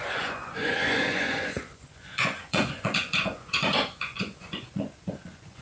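A man's wheezing breath for about two seconds, then a quick, irregular run of light knocks and clanks from a metal folding chair as he climbs onto it.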